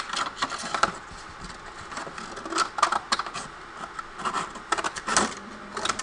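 Scissors cutting paper, with irregular snips and crackles and paper rustling in between.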